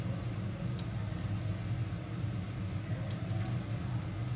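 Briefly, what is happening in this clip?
A steady low rumble over faint frying of hotteok in oil on a flat griddle, with a few light clicks of metal tongs.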